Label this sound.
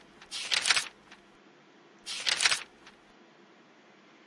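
mouse scroll wheel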